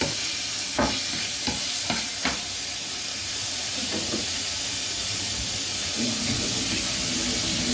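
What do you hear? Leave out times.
Pieces of kidney sizzling in oil in a frying pan over high heat.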